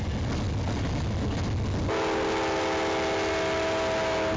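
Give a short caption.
Norfolk Southern GE Dash 9-40CW diesel locomotives passing close by with a heavy low engine rumble.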